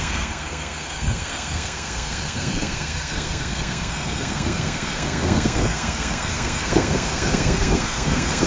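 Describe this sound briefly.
Claas Tucano 440 combine harvester running while harvesting, its engine and threshing machinery droning. The sound grows louder as the machine comes close.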